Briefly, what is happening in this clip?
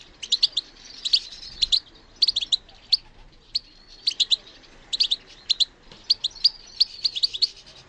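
European goldfinch singing.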